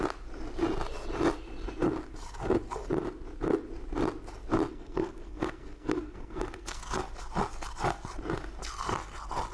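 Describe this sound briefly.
Close-up crunching and chewing of mouthfuls of crushed frozen ice, a steady run of crisp crunches.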